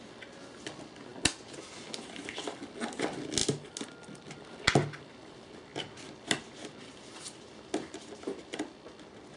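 Hands handling and fitting small brass corner brackets onto a box: light rustling with a few sharp metallic clicks, the loudest about four and a half seconds in.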